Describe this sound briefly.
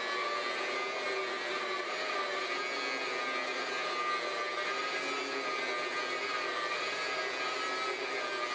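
Host Liberator dry carpet-cleaning machine running, its brushes working Host sponge compound into the carpet. A steady motor whine that wavers slightly in pitch.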